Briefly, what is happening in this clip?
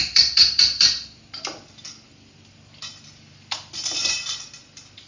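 Wire whisk beating a thick yogurt marinade in a stainless steel mixing bowl.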